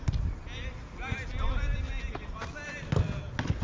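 A football kicked hard a little after three seconds in, with a few lighter thuds of balls struck or landing around it.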